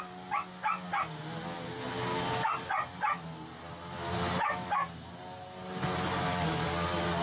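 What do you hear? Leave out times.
An upright vacuum cleaner runs on carpet with a steady drone. It alternates with a small dog's sharp, high barking, fired in quick volleys of several barks whenever the vacuum's noise drops low: the dog barking at the vacuum.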